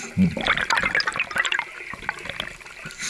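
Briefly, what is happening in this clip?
Underwater water noise.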